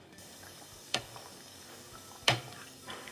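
Wooden spatula knocking against the pan while stirring a thick curry: three sharp clicks, the last the loudest.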